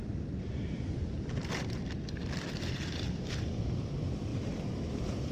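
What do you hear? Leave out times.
Wind blowing on the microphone over a low rumble of surf against the rocks, with scattered bursts of rustling and crinkling from a plastic bag being handled and footsteps scuffing on rock.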